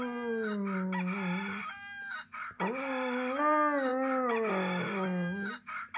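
A birdsong alarm clock playing a recorded rooster crowing: two long crows of two to three seconds each, rising quickly and then sliding slowly down, with a shorter call near the end.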